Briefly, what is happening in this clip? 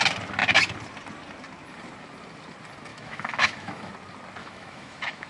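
Homemade tracked wheelchair crawling over snow: a steady low running sound from its drive and tracks.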